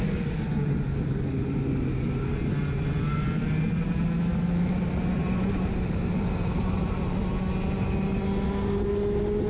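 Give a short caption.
Racing kart engine heard onboard at full race pace.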